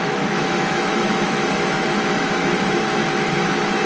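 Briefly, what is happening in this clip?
Model 54 electric tube bender's motor running steadily while it bends a steel tube to 44 degrees.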